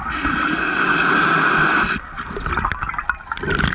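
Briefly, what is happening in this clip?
Scuba breathing heard underwater.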